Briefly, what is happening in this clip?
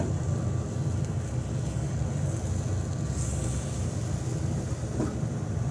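Beaten egg sizzling steadily in a rectangular tamagoyaki pan over a gas flame as the omelette is rolled, with a few sharp taps of chopsticks against the pan.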